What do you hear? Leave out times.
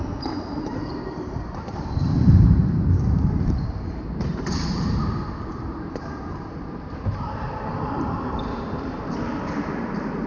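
Badminton play in a large, echoing sports hall: scattered sharp racket hits on the shuttlecock and many short, high squeaks of court shoes on the wooden floor, over a steady murmur of voices.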